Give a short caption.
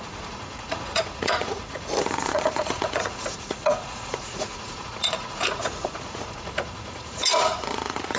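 Box-end wrench clinking and clicking on a scooter engine's 19 mm oil drain bolt as the bolt is loosened. The metallic clatters are scattered.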